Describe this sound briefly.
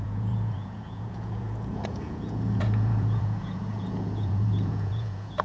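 The B-29 Superfortress's four radial engines give a deep, steady drone that swells and fades in waves as the bomber comes in to land.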